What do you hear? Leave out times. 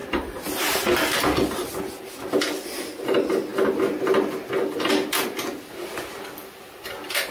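Screwdriver and hands working a screw out of a printer's plastic housing: scattered light clicks and knocks.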